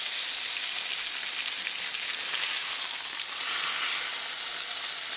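Olive oil and butter sizzling steadily in a frying pan around seared, flour-coated chicken breasts.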